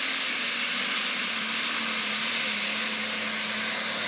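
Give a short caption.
Turbocharged diesel of a Case IH pulling tractor running flat out under load down the track.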